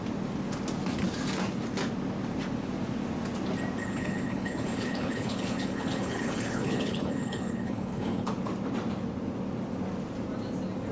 Old model tram.
Tech Note : Olympus LS5 Internal microphones.
19 May 2022, 20:40